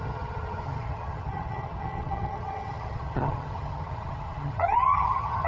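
Steady low rumble at a construction site, then two loud rising siren whoops near the end, each climbing in pitch and then holding.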